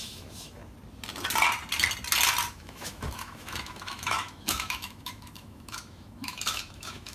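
Plastic toy food pieces clattering and clicking against each other and a plastic basket as they are rummaged through and moved around, in a string of irregular light knocks.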